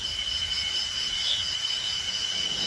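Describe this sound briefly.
Night insects calling.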